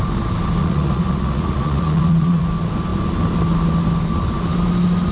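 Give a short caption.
Electric motors and propellers of a My Twin Dream FPV model plane in flight, heard from the onboard camera.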